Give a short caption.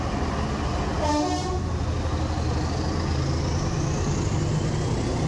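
Heritage diesel multiple unit running under power through a tunnel.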